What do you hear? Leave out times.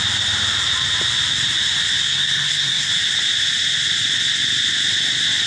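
Steady, loud high-pitched drone of an insect chorus in the forest.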